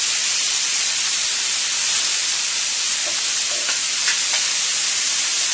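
Shrimp sizzling in butter and olive oil in a cast-iron skillet: a steady high hiss, with a few faint clicks of metal tongs against the pan around the middle as the shrimp are turned.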